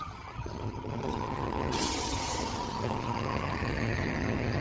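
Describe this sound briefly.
Transport for Wales Class 158 diesel multiple unit passing close by over a level crossing. Its engine rumble and wheels on the rails build up.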